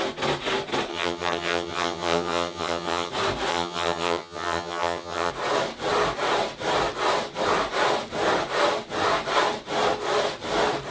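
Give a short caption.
Hand-rasping and sanding of a foam board blank with a Surform-style rasp and a sanding block: quick, steady back-and-forth scraping strokes.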